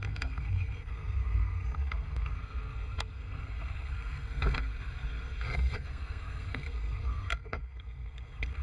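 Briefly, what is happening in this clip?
Onboard sound of a Traxxas Stampede 2WD RC monster truck driving on pavement: heavy wind buffeting on the mounted GoPro's microphone over a faint electric-motor whine that rises and falls with speed, with tyre noise and scattered clicks.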